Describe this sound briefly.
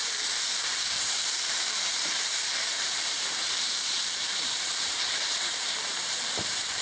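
Bacon, porcini and button mushrooms frying in a cast-iron skillet over a charcoal fire, stirred in the pan.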